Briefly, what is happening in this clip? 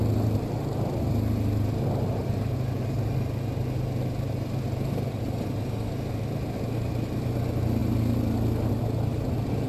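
Yamaha Kodiak 700 ATV's single-cylinder engine running steadily while riding along a trail, a continuous low engine hum with small swells in speed.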